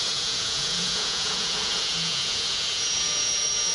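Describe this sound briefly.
Three-spindle STM1325-3T CNC router spindle running at speed and routing a groove profile into a wooden cabinet door panel: a loud, steady cutting hiss with a thin high whine.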